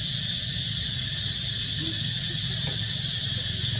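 Steady high-pitched insect chorus that does not vary, over a low background rumble.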